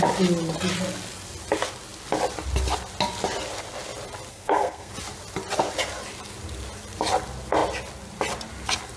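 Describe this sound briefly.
Fried rice being stirred and tossed with a spatula in a hot pan.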